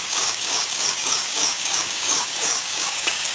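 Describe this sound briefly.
A wooden board being rubbed back and forth by hand, sanding it: quick, regular scraping strokes.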